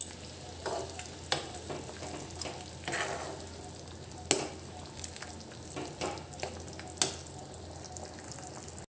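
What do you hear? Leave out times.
Mustard gravy with fried katla fish simmering in a steel kadai over a gas flame, a steady low hiss.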